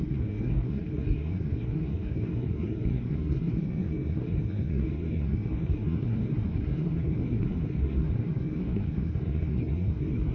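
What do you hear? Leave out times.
Jet airliner cabin noise while taxiing: the engines running at low taxi power under a steady low rumble from the rolling aircraft, with a faint high hum above it.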